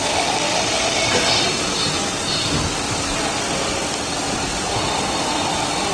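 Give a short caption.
Steady engine hum of radio-controlled model fire trucks idling, over the background murmur of a busy exhibition hall.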